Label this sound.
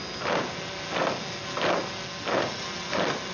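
marching footsteps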